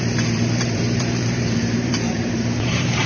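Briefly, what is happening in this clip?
A blade striking a green coconut on a wooden block.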